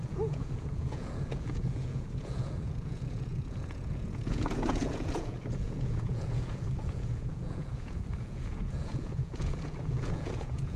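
Wind buffeting a chest-mounted action camera's microphone as a steady low rumble, with scattered light clicks and rattles.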